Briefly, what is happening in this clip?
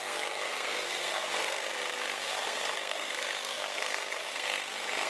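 Electric motor coupled shaft-to-shaft to a generator, running steadily under the load of a bank of incandescent lamps. The running sound is continuous, with a slow, regular waver in its lower notes.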